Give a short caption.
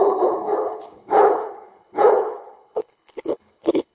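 Pet dog barking.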